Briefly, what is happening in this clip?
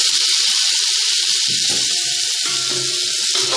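Water poured into a hot pan of fried shallots, tomato and spice masala, hissing and sizzling steadily as it hits the hot pan while the mix is stirred.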